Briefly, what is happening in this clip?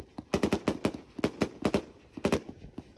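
Multi-shot fireworks cake firing a rapid, unbroken string of shots.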